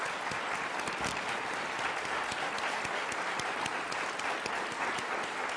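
Large audience applauding: dense, steady clapping from many hands, rising quickly at first and then holding level.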